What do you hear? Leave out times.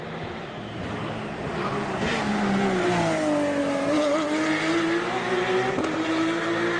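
Loud Porsche 997 GT3 Cup race cars' 3.6-litre flat-six engines at full throttle on track, pitch climbing as they pull through the gears and dropping at shifts and under braking. Several separate passes, with abrupt changes where one pass gives way to the next.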